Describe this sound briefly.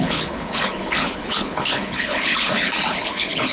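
Warm milk and water with yeast and sugar being stirred in a plastic mixing bowl with a spatula: irregular sloshing with many light clicks of the spatula against the bowl.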